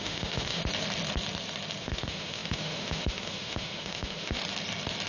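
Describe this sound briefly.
Stick (MMA) welding arc of a 4 mm electrode at about 157 amps from an inverter welder, crackling and sizzling steadily with frequent sharp pops.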